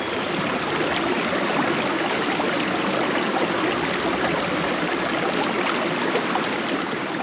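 Steady rain falling: a constant even hiss with faint scattered drop ticks.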